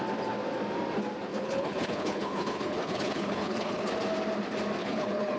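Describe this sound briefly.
Caterpillar D8 crawler dozer heard from its cab: the diesel engine running hard as the machine moves, its pitch slowly rising and falling, over the clatter of its steel tracks.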